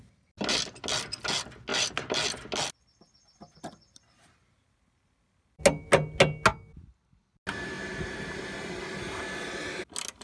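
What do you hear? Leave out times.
Hand socket ratchet clicking in runs as bolts on a car's rear suspension arms are turned, broken up by several cuts with a short stretch of silence.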